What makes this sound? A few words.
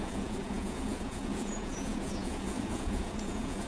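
animal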